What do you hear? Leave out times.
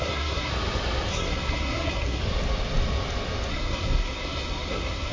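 Chinese diesel air heater running at its 3 Hz pump setting, a steady low rumble from its combustion and exhaust.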